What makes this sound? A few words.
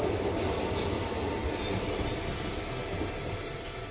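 train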